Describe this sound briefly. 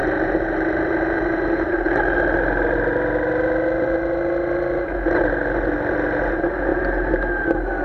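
Royal Enfield Interceptor 650's parallel-twin engine pulling under load as the motorcycle accelerates along the road.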